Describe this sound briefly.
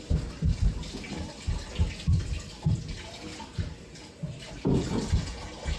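Water running from a kitchen tap into a sink.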